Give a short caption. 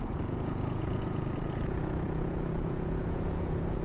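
Motorcycle engine running steadily while riding, a constant drone that shifts pitch a few times as the throttle changes, over rushing wind noise.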